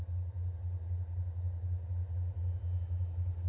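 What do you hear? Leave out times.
Approaching diesel locomotive: a low rumble that grows steadily louder.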